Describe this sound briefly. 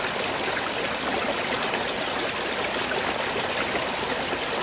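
A small stream flowing with a steady murmur.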